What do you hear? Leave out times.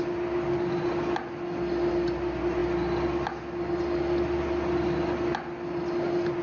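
Belt-driven 1897 Whitcomb eight-foot metal planer running, its high-speed-steel tool taking cuts.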